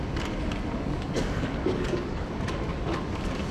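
Large terminal hall ambience: a steady low hum with irregular clicks of footsteps and suitcase wheels rolling over the tiled floor.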